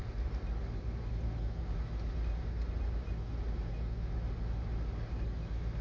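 Steady low rumble of a car driving at speed, heard from inside the cabin.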